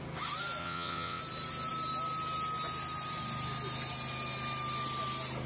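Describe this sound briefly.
Mechanics working under a rally car, with hand tools clinking and knocking, voices talking and a steady mechanical hum.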